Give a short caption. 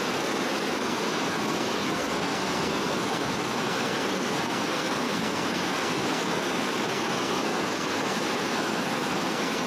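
Floodwater rushing over a low concrete dam crossing: a loud, steady, churning rush of white water.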